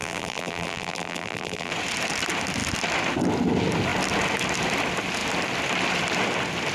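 Heavy thunderstorm rain pouring down, with many sharp drop hits close to the microphone. A brief low rumble comes about three and a half seconds in.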